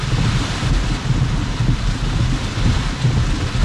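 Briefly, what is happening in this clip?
Heavy rain pattering on a car's windshield and roof, heard from inside the cabin as a steady hiss over a constant low, fluttering rumble.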